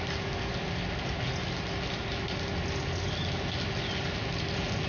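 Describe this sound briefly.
City-park ambience.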